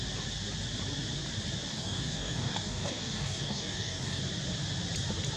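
Steady outdoor background noise: a hiss with a low hum under it, faint distant voices, and a few small clicks around the middle.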